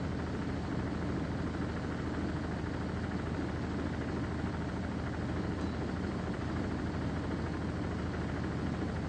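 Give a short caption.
Cummins ISC inline-six diesel engine of a 1999 NovaBus RTS transit bus, heard from inside the bus, running with a steady drone.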